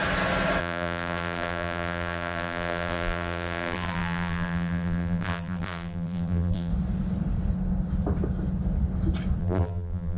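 A workshop machine running with a steady whine, then winding down in pitch and stopping about three and a half seconds in. A low steady hum carries on, with a few sharp clicks and knocks, the loudest near the end.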